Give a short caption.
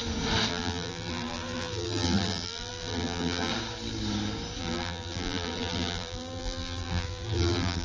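HK450 Pro electric 450-size RC helicopter in flight, its motor and rotor whine swooping up and down in pitch again and again as it manoeuvres. Wind buffets the microphone.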